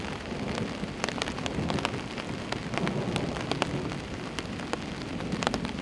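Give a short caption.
Steady rain falling on a camping tarp, with many single drops landing as sharp ticks over a constant hiss.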